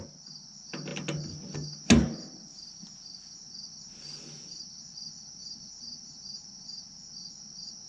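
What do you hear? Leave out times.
Angle grinder cutting into a steel bracket on a lawn tractor frame.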